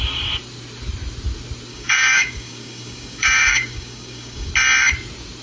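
Three short, identical bursts of screechy data tones, the Emergency Alert System end-of-message code that closes an alert, heard through a Baofeng handheld radio's small speaker. The first comes about one and a half seconds in, the others follow about a second and a half apart, over a low steady hum.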